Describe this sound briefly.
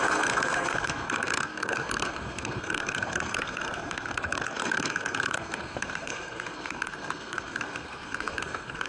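Mountain bike rolling over a rough dirt and gravel trail: tyres crunching and the bike rattling over bumps.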